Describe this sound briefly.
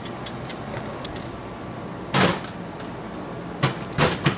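Sharp metal clicks and clunks from an IGT slot machine's main door and latch being handled during a latch alignment adjustment. The knocks come in a scattered series.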